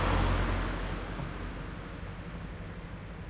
BG SaSc Car Passes Slow Speed Cars Pass Passing Berlin
Car Passes Slow Speed Cars Pass Passing Berlin
Berlin, Cars, Passes, Passing, Slow